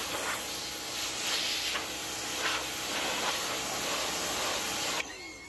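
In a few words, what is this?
pressure washer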